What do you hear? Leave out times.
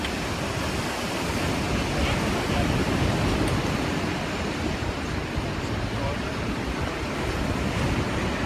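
Steady rushing wash of sea surf breaking on a sandy beach.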